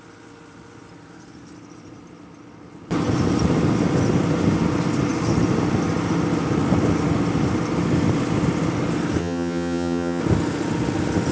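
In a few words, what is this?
toy tractor motor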